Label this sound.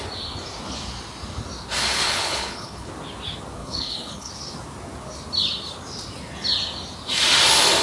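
breath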